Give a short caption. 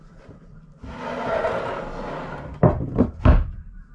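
Chef's knife slicing an onion on a wooden chopping board: irregular sharp knocks of the blade hitting the board.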